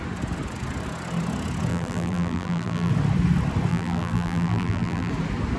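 Wind noise on the microphone of a moving bicycle, a steady low rumble, with motor traffic running nearby; an engine hum is clearest around the middle.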